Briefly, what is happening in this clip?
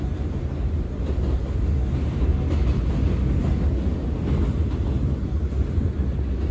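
R179 subway car heard from inside as it runs on elevated track, pulling away from a station.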